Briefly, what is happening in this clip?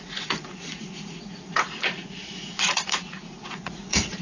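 Scattered clicks and light knocks of battery cables and terminal hardware being handled and fitted onto the posts of a bank of boat batteries.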